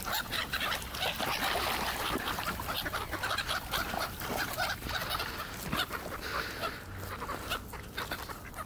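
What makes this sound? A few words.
gull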